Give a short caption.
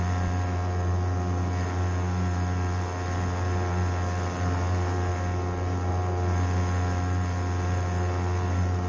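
Hangkai 3.5 hp outboard motor running steadily, pushing a small boat along.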